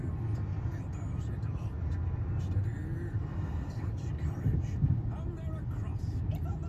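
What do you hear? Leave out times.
Steady low rumble of road and engine noise inside a car's cabin at freeway speed, with a radio announcer's voice faint underneath.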